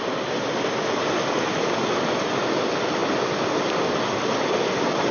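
Creek water rushing steadily, an even noise with no breaks.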